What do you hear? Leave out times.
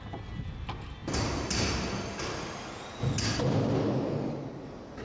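A sharp knock.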